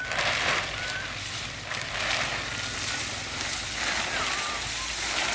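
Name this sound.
plastic tarp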